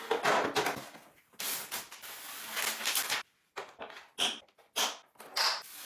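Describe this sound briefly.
Handling sounds from unboxing a robot vacuum in short edited snippets with abrupt cuts: cardboard box flaps rustling and scraping, and plastic parts being clicked, tapped and set down.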